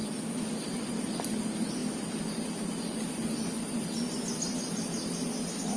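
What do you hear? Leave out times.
Insects trilling in one steady, unbroken high-pitched note, with a lower steady hum underneath.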